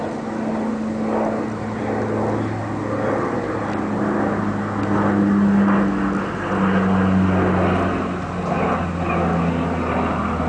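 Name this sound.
engine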